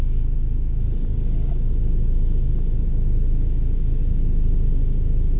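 Steady low hum of a 2014 Honda Accord's petrol engine idling.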